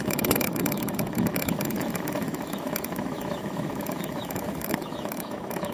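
City street traffic and road noise heard from a bicycle on the move: a steady rumble with frequent faint clicks and rattles.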